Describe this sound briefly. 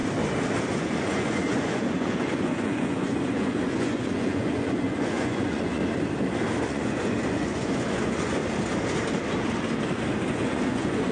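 Intermodal freight train rolling past at close range, its double-stack container well cars and trailer-carrying flatcars making a steady rolling rumble of steel wheels on rail.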